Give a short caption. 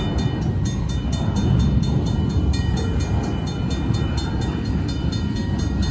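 Union Pacific intermodal train's double-stack container cars rolling past, a steady rumble of wheels on rail. A grade-crossing signal bell rings in quick, evenly repeated strokes over it.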